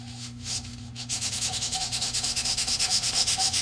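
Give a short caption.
Sandpaper scuffing a fiberglass rocket airframe tube along the fin root in rapid back-and-forth strokes, in two bouts.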